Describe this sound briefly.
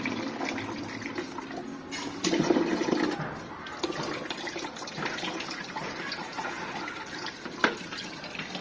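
Water running from a wall tap into a plastic bucket, a steady splashing fill.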